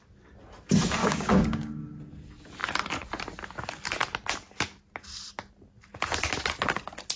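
Impulse bag sealer's jaw clamping shut on a clear plastic bag with a sharp clack and a brief hum about half a second in, then opening again. After that the plastic bag crinkles irregularly as it is handled.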